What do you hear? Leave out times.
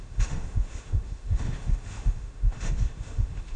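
A climber's footsteps during an uphill walk: a quick, even rhythm of low thuds with scattered crisp crunches between them.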